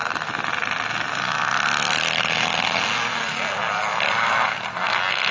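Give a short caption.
Several vintage motocross bikes running and revving around a dirt track at once, heard from a distance.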